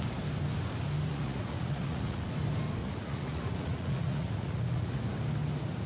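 Car ferry's engines running under way as it pulls away from the pier: a loud low hum that swells and eases every second or so, over a steady rush of churned water and wind.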